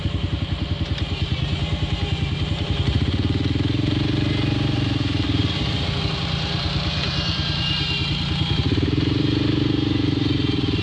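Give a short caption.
Engine of a tracked off-road wheelchair running under load as it crawls through tall grass.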